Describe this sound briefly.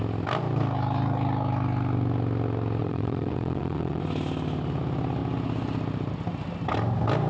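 2017 Harley-Davidson Road Glide Special's Milwaukee-Eight V-twin pulling through the gears on the road.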